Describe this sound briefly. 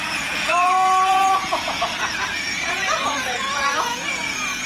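Electric motor of a battery-powered ride-on toy go-kart whining steadily as it drives over dirt.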